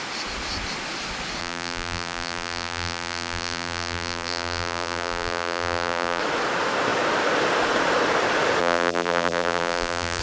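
Wind buffeting the microphone over an open-air hiss, swelling into a louder rush in the second half. A faint high pulsing sound runs through the first half.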